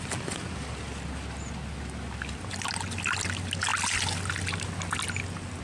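Shallow water splashing and sloshing as a hooked eel thrashes and is pulled up through the weeds. A flurry of splashes starts about three seconds in and lasts about two seconds.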